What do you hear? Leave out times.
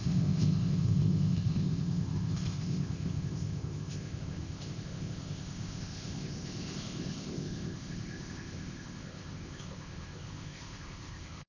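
A steady low mechanical hum, like an engine running.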